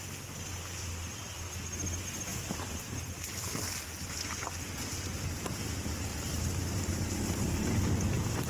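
Wind blowing across the microphone over the steady rush of a wide, shallow, stony river; the wind grows stronger near the end.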